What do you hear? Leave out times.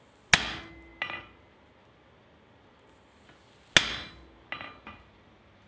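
Hand hammer striking a rod-handled top tool held on a glowing steel bar on the anvil.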